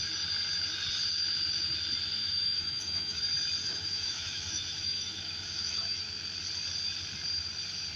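Sakai road roller's diesel engine running steadily as the roller creeps over a sand road bed, a low rumble.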